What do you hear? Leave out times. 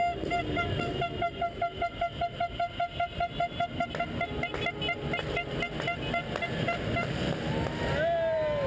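Several vehicle horns honking over traffic noise.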